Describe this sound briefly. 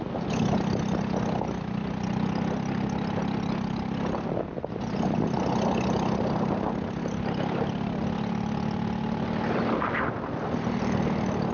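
Racing kart engine running hard at speed, its note rising and falling with throttle through the corners, with wind on the microphone.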